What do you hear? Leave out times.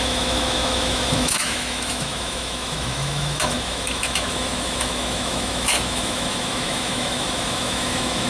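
Hat-profile steel roll forming machine running with a steady mechanical hum while the formed profile feeds out.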